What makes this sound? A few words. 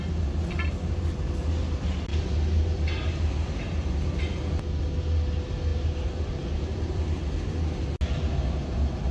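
workshop machinery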